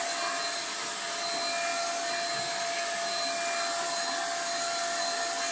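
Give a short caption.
A corded handheld power tool's electric motor running steadily while it is worked along the cabinet's edge.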